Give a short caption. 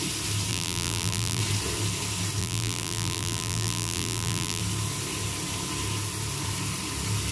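Thin slices of pork belly sizzling on a ridged electric grill pan: a steady, even hiss, over a low, steady electrical hum.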